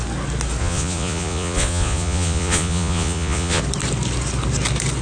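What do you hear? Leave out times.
Hands washing a whole raw chicken in a stainless steel basin of water.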